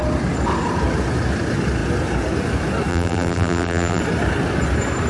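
Road traffic: vehicle engines running as a steady low rumble.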